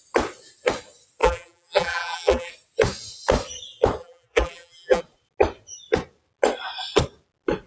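Short sharp knocks in a steady rhythm, about two a second, from a person doing a fast repeated aikido drill on a small wooden board.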